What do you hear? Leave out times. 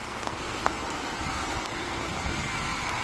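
Rain falling, with a fire engine's diesel engine running.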